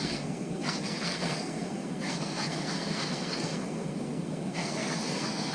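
Fishing reel cranked in short spells, a whirring that starts and stops every second or so, as a hooked fish is reeled in. Steady wind and water noise runs underneath.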